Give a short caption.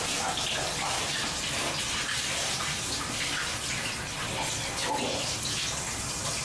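Water running from a handheld shower sprayer and spattering into a bathtub in a steady hiss.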